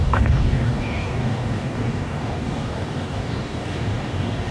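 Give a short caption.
Outdoor ambience on a rural lane.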